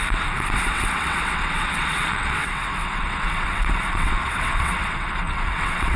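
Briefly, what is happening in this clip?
Wind rushing over the microphone and bicycle tyres rumbling on a gravel and dirt track, with scattered knocks and rattles over bumps.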